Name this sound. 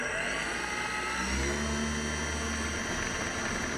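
model airplane motor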